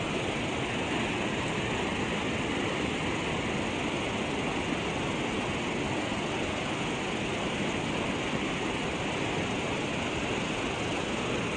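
Steady rushing of river water pouring over a low dam.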